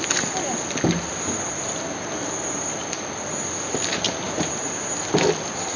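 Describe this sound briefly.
A tropical rainforest insect chorus.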